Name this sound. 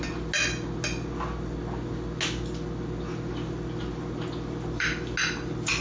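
spoon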